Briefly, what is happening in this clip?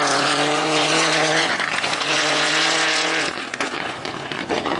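Rally car engine at full throttle on a gravel stage, held at high revs with a brief break in pitch for a gear change.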